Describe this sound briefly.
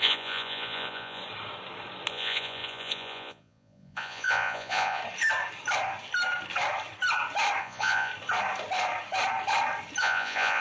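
Steady road and wind noise inside a moving car.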